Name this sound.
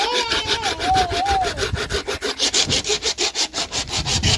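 hand saw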